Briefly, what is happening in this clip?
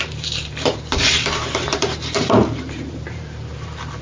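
Plastic deco mesh rustling and crinkling as it is folded and scrunched by hand on a cutting mat, with scattered light clicks and taps.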